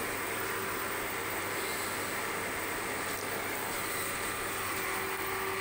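Large enamel pot of soup at a rolling boil on an electric hob, giving a steady, even hiss.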